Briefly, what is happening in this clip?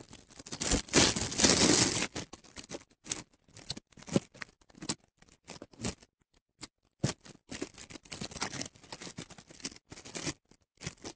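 Close-up eating sounds of spicy crisp-skinned fish: crackly crunching bites and the flesh being torn off the bones by gloved hands, in irregular bursts with pauses.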